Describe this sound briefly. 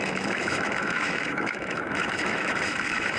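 Bicycle tyres rolling steadily over a gravel path.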